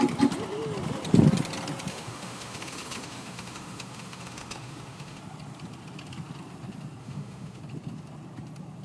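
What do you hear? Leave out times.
Ride-on miniature train running on its small-gauge track, with a rapid clicking of wheels over the rails.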